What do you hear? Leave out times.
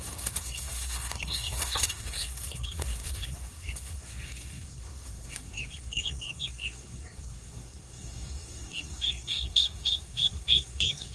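Newly hatched Pekin ducklings peeping: many short, high-pitched peeps throughout.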